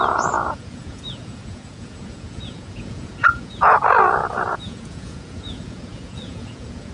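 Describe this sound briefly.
Lure recording of male and female Chinese francolins calling. Bouts of high, rapid harsh notes alternate with shorter, lower-pitched calls.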